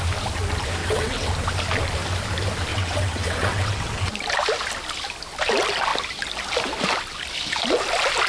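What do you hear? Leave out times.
Small waves lapping and splashing irregularly onto a pebbly sea shore.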